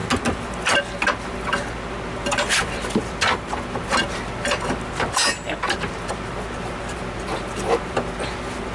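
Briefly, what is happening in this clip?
Irregular metal clanks, taps and scrapes of a pry bar against a 1969 Chevelle's rear coil spring and axle as the new spring is levered into its seat, over a faint steady hum.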